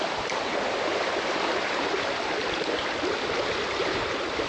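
Shallow, rocky trout stream running over a riffle: a steady, even rush of flowing water.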